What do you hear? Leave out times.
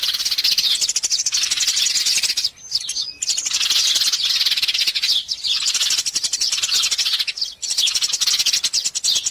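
Eurasian tree sparrows chirping: dense, continuous high chirps that overlap, with a few brief pauses.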